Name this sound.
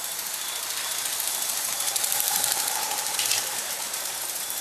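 toy train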